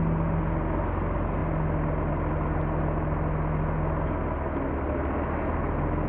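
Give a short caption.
Komatsu D31P crawler bulldozer's diesel engine running under load while spreading dirt.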